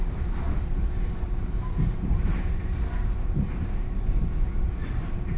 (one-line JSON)
{"title": "Su'ao Township, Yilan County - Local Train", "date": "2013-11-07 13:18:00", "description": "Yilan Line, Local Train, from Su'ao Station to Su'aoxin Station, Binaural recordings, Zoom H4n+ Soundman OKM II", "latitude": "24.60", "longitude": "121.84", "altitude": "26", "timezone": "Asia/Taipei"}